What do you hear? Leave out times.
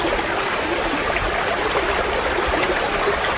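A woodland stream flowing, a steady, unbroken rush of running water.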